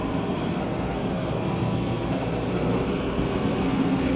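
Steady engine and road noise of a moving car heard from inside the cabin, an even rumble.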